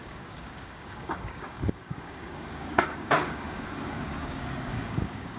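Wind buffeting the microphone as a steady low rumble, with a few short sharp knocks, the two loudest close together just past the middle.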